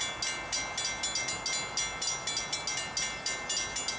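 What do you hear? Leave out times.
Railroad grade-crossing warning bell ringing rapidly and steadily as a freight train approaches.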